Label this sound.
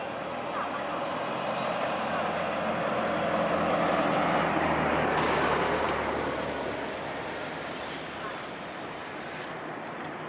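minibus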